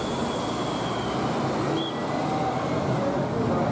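Volvo B11R double-decker coach's 430 hp diesel engine running steadily as the bus pulls away, with faint thin whines over it.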